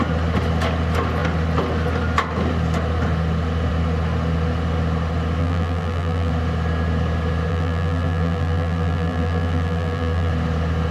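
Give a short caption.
Diesel engine of a Komatsu PC200 long-arm excavator running steadily at constant speed.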